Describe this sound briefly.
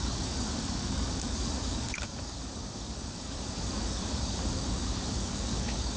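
Steady outdoor background noise, a low rumble with a high hiss, broken by a few faint clicks.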